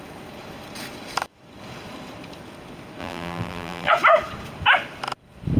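A dog barks three times in quick succession, a little over three and a half seconds in. Low wind rumble on the microphone follows near the end.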